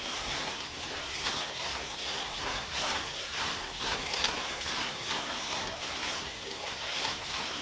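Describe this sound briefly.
Wooden overshot waterwheel turning under a stream of water: water pouring onto the paddles and splashing steadily into the pond below, a continuous bright rush of falling water.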